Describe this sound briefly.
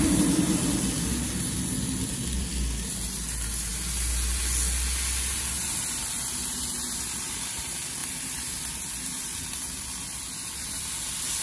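Chicken drumsticks in barbecue sauce sizzling on the hot grates of a gas grill.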